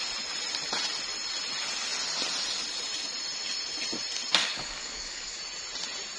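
Steady high-pitched drone of forest insects, with a few light crackles and one sharp snap about four seconds in.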